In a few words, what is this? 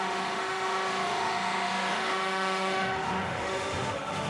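goal horn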